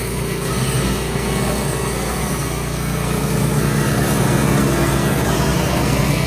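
Pressure washer running steadily, with the hiss of water jetting from a Kärcher rotary surface cleaner onto wet concrete; a little louder in the second half.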